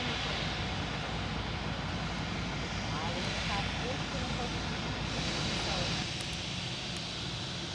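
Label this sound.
jet engine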